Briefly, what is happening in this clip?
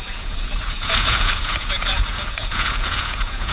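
Wind rumbling steadily on an action camera's microphone at the seashore.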